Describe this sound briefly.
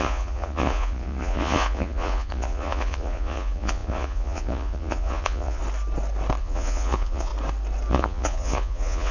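Ice cubes being bitten and chewed, a dense run of irregular crisp crunches and cracks close to a clip-on microphone, over a steady low hum.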